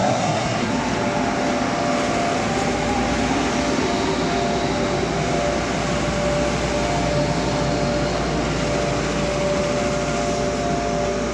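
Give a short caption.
SP-ZD4500x2500 automatic jumbo folder gluer running, feeding and folding corrugated board: a steady, loud mechanical din with a deep rumble and a steady tone that drops in and out.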